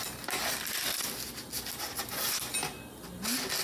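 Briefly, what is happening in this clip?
Garlic powder shaken from a spice shaker over baked biscuits.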